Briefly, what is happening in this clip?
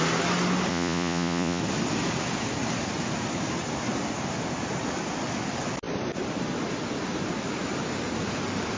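Heavy rain pouring down steadily, a dense even hiss.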